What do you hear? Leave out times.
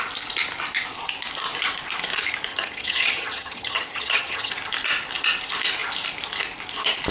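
A Weimaraner puppy gnawing and chewing a raw chicken wing: a steady run of irregular wet crunches and sharp cracks.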